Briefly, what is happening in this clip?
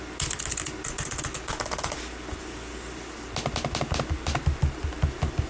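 Typing on a Dell XPS 15 9570 laptop keyboard.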